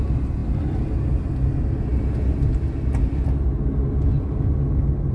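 Car engine and tyre noise heard from inside the moving car's cabin: a steady, low noise.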